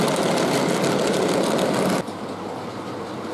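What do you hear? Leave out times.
OO gauge model freight train running past, its wheels rattling over the track with many fine clicks.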